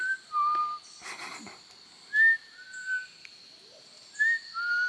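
A person whistling a two-note call three times, each a short higher note dropping to a slightly lower, held note.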